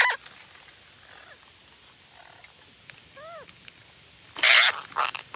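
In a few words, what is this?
parakeet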